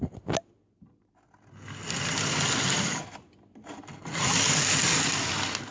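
Gützold BR 52 model steam locomotive running on the track in two short runs, its small electric motor and gears whirring, each run starting and stopping within about a second and a half. A few sharp clicks come just before the first run.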